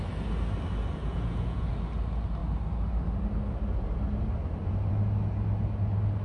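Low engine rumble of road vehicles heard from inside a car, with a steady low hum that grows stronger about four and a half seconds in.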